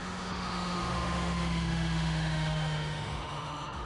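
Small 26-horsepower engine and propeller of a single-seat ultralight aircraft making a low pass: the steady engine drone swells to a peak about two seconds in, its pitch dropping slightly as it goes by.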